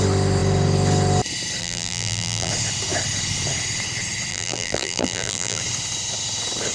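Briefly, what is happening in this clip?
Scattered light clicks and taps of hand tools working among the valve springs and rocker arms of an open EN07 cylinder head.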